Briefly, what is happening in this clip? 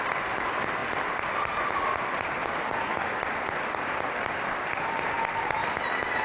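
Audience applauding.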